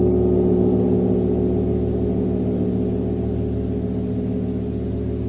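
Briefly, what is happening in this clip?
Large hammered gong ringing out in a sustained wash of overlapping tones with a slow wavering pulse in the low hum. It gradually dies away, the higher overtones fading first.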